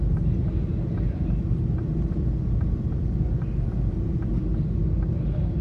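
Low, steady engine rumble heard from inside a car's cabin on a ferry's enclosed vehicle deck, with a faint tick repeating about twice a second.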